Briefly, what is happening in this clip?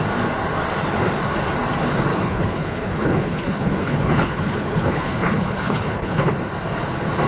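E531 series electric train running along the track, heard from inside the front car: a steady rumble of wheels on rail, broken by several louder clacks.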